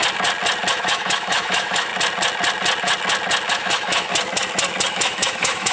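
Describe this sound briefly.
Crossley 3 HP horizontal single-cylinder stationary engine running steadily, its exhaust beating at a fast, even rhythm.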